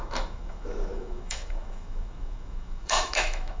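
A small bicycle torque wrench tightening the mount's clamp bolt: a few sharp, isolated clicks of its ratchet, with a louder pair near the end as the bolt comes up to the set 5.1 Nm.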